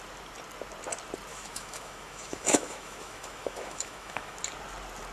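A person eating instant noodles: quiet chewing with scattered small clicks and taps, and one louder sharp sound about two and a half seconds in.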